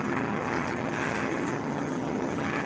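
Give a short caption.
Jet noise from a Eurofighter Typhoon's twin EJ200 turbofans as it passes overhead.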